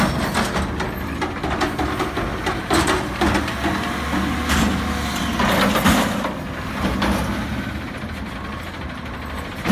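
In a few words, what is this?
garbage truck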